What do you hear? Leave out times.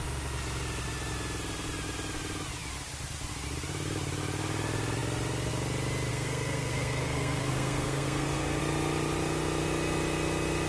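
Suzuki SV1000S 996 cc V-twin engine heard from the rider's seat at road speed. Its note rises and falls several times as the throttle is rolled on and off, with brief dips at the gear changes.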